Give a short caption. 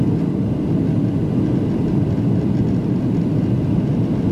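Steady cabin noise of a jet airliner in flight, heard from a window seat: the rumble of the engines and rushing air, with a faint steady hum.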